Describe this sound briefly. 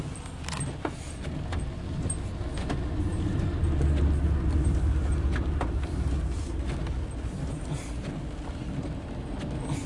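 Car cabin noise while driving on a wet road in rain: tyre hiss, engine rumble and windshield wipers sweeping.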